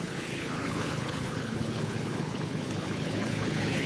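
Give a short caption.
A motor vehicle's engine running steadily, growing louder as it draws nearer.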